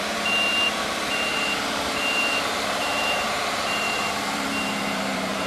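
Snowplow dump truck backing up: its reversing alarm gives a steady series of single high beeps, a little more than one a second, over the truck's engine running.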